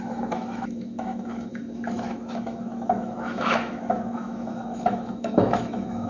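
Wooden spoon stirring a thin milk and cornstarch mixture in a metal saucepan, with soft scrapes and a couple of brief knocks against the pan, over a steady low hum.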